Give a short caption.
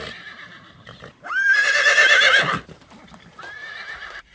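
Horses neighing: about five whinnies in a row with short gaps between them, each with a quavering, wavering pitch. The fourth call is noticeably quieter than the others.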